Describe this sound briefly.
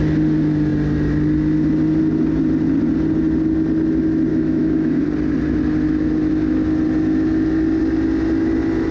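Triumph Daytona 955i's inline-three engine running hard at high speed, heard from the cockpit.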